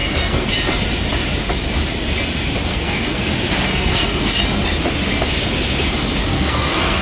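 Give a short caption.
Freight train of covered grain hopper cars rolling past at steady speed: a continuous rumble of wheels on rail with rhythmic clicking over the rail joints.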